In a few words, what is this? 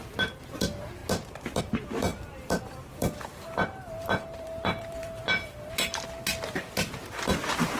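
hammer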